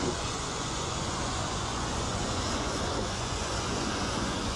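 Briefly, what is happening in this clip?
High-pressure car-wash spray wand jetting water onto a pickup truck's windows and door panels: a loud, steady hiss of spray.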